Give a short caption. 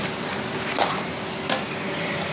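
Badminton rackets striking a shuttlecock back and forth in a rally.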